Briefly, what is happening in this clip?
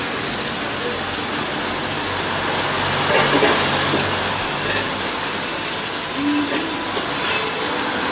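Steady background noise of traffic and faint distant voices.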